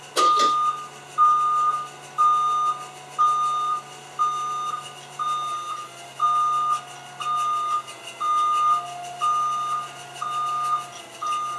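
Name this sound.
forklift alarm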